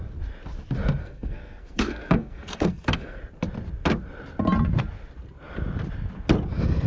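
Clunks and sharp knocks of gear being pulled out of an SUV's rear cargo area and the rear door being handled, a handful of separate hits, then footsteps over snow near the end.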